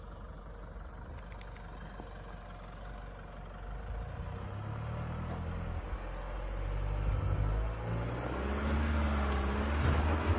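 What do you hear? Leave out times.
Land Rover Defender's engine working at low speed off-road.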